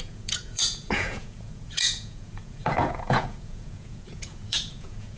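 Titanium framelock flipper knives flipped open and shut, the blade snapping into lockup with about five sharp clicks. Three are bright and metallic and two, about halfway through, are duller and lower: the two knives lock up with different sounds, one a dull, muffled click and the other a more hollow, metallic one.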